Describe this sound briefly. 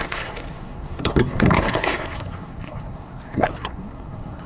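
Large redfish being released over the side of a plastic kayak.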